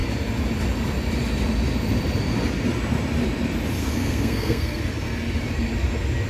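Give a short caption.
Freight cars of a passing train rolling by at close range: a steady rumble with the clickety-clack of wheels over rail joints. Faint high wheel squeals come and go a few times.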